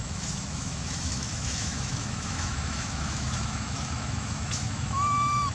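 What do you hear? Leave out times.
Steady low rumble of wind on the microphone.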